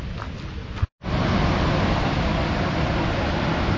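Steady roar of Montmorency Falls, a high waterfall, heard as an even rushing noise with wind on the microphone. It cuts in suddenly about a second in, after a brief dropout, replacing a quieter outdoor wind rumble.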